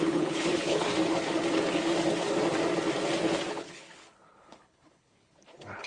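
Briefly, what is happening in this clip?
Drum-style chicken plucker running with a scalded bird tumbling inside while water is hosed into the drum: a steady motor hum under a rushing wash of water and rapid knocking.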